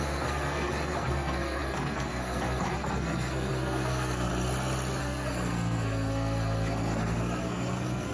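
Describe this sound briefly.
Caterpillar 279C compact track loader's diesel engine running under working load, its pitch rising and falling with the throttle.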